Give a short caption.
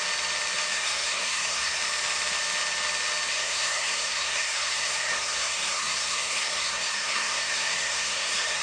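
Film projector running: a steady mechanical whir with a thin, constant high whine.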